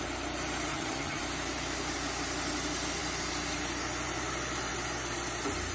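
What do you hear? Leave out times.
Wood-Mizer LT35HD sawmill's engine running steadily.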